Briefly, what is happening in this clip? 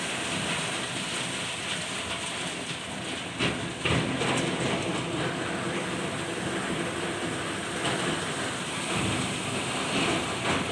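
Crushed ice rushing out of a large pipe into a fishing boat's hold: a loud, steady rattling rush with a faint low hum underneath, and a few brief louder bursts.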